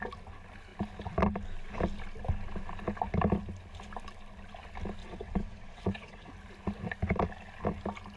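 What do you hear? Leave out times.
Kayak paddling.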